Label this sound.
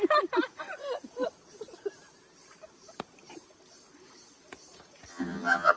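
laughter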